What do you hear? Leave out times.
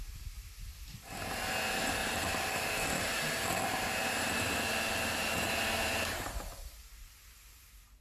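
Electric hand mixer beating cream cheese frosting in a glass bowl.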